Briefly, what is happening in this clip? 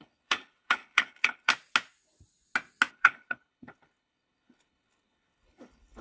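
Scattered single knocks and taps over a steady high insect drone.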